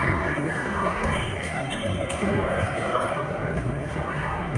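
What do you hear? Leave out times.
A basketball bouncing on a hardwood gym floor during play, with many spectators talking around the court in a large, echoing gym.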